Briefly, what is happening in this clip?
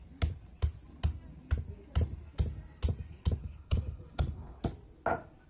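A hand-held stone pounding on a flat stone grinding slab, crushing garlic.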